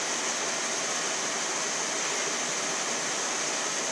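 Steady, even machine noise of a self-service laundromat with its washing machines and tumble dryers running, with no knocks or changes.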